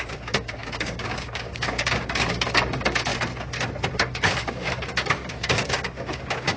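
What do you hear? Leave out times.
Hail striking a car's roof and windshield, heard from inside the cabin: a dense, irregular clatter of hits over the steady low drone of the moving car.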